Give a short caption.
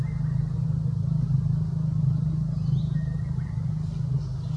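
Steady low rumble of an engine running, with a few faint, short, high chirps over it.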